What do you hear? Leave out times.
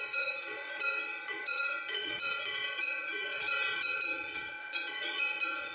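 Many cowbells on a herd of cattle ringing together in an unbroken, overlapping jangle as the cows walk.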